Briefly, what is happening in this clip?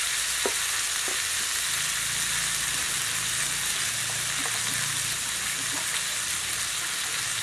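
Fish, pineapple, tomato and onion sizzling in a wok with a steady hiss.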